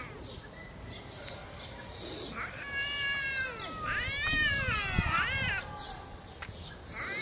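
Cat yowling in long, drawn-out calls. A held call comes about three seconds in, a wavering call rising and falling in pitch follows around four to six seconds, and another starts near the end. A brief low thump sounds just after five seconds.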